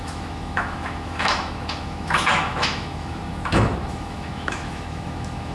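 A steel wall-bed track bracket and its hardware being handled against the wooden base: a handful of short knocks and scrapes, the loudest a little over two seconds in, over a steady low hum.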